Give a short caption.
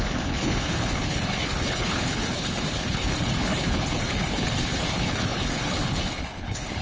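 Electric sewing machine running at a steady fast speed while its needle stitches free-motion embroidery through fabric in a hoop.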